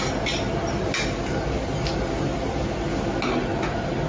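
Metal tongs clicking against an aluminium sauté pan while fettuccine is tossed in it: about five scattered sharp clinks, the loudest about a second in, over a steady background noise.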